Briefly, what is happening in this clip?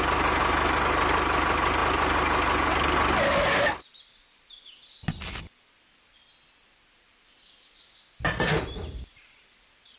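Tractor engine running steadily.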